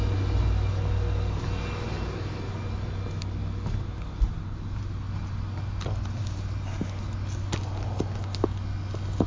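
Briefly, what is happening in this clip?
Steady low mechanical hum.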